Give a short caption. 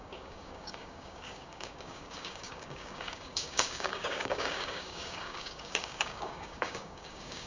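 Plastic packing straps on a cardboard box being snipped with scissors and pulled off.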